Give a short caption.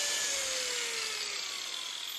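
A high-speed power grinder running steadily with a high whine while grinding the groove in an arrow's screw-in field point.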